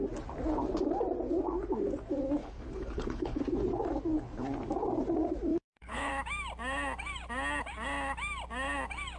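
A flock of pigeons cooing in low, warbling calls. After a short break about five and a half seconds in, a donkey brays in a fast run of calls that rise and fall, about two a second.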